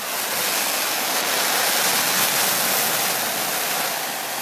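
A pile of leftover APCP rocket propellant scraps and dust burning with a steady rushing hiss, swelling over about the first second and then holding.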